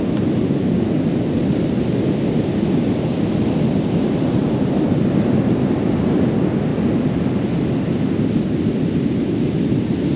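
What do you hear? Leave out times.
Ocean surf breaking on the shore as a steady wash of noise, with wind on the microphone.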